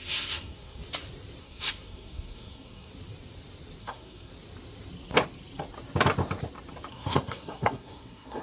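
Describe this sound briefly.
Scattered clicks, taps and knocks of hand tools and parts being handled while working on a motorbike, with a few low thuds, over a steady high insect drone.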